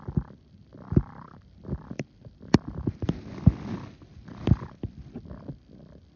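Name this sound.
cat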